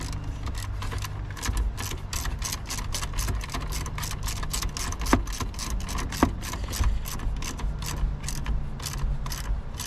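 A 10 mm ratcheting wrench clicking steadily, about three to four clicks a second, as it tightens the nut on a car battery's positive terminal clamp. Two sharper clicks come about midway.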